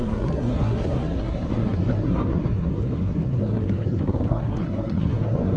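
Wind buffeting the microphone of a camera mounted on a moving bicycle, heard as a loud, steady rush, with the tyres rolling over a gravel trail and a few small ticks.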